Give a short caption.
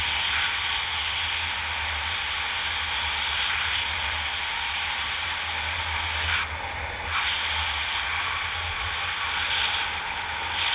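Steady wind rushing over the camera's microphone during parachute canopy flight, dipping briefly a few times.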